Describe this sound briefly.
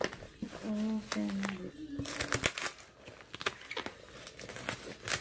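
Brown paper packaging being torn open and crinkled by hand, a run of irregular sharp crackles and rips as the wrapping is pulled off a small box.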